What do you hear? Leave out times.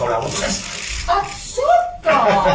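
People's voices with chuckling and laughter, unworded vocal sounds rather than clear speech.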